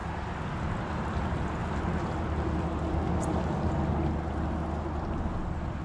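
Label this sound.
wind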